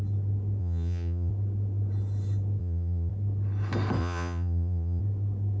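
A steady low hum throughout. About four seconds in there is a brief knock and scrape as a welded square steel tube frame is shifted on a plywood workbench.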